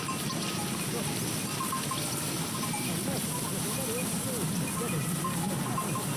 Platak, M. Pribenis, flock of sheep